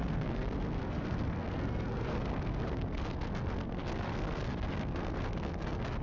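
Steady, heavy wind rumble on the microphone of a Hero Honda CBZ 150cc motorcycle cruising at speed, with the bike's single-cylinder four-stroke engine running underneath.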